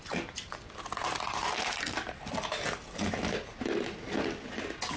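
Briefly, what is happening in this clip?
Chunks of hard white ice being bitten and chewed.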